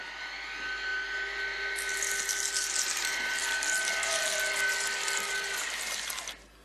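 Surgical bone drill running on a patient's skull: a steady whine that grows louder, with a harsher grinding added from about two seconds in, then cuts off suddenly about six and a half seconds in.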